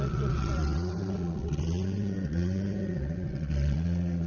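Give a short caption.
Turbocharged Nissan Skyline engine swapped into a Subaru, revved in repeated blips, about five in all, each rising and falling in pitch.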